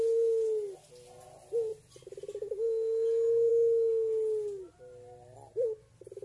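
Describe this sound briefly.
Barbary dove of the Indonesian puter pelung type cooing.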